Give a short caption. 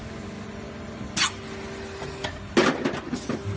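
Injection moulding machine running with a steady hum, cycling while moulding PP baby-bottle preforms: a couple of short sharp hisses.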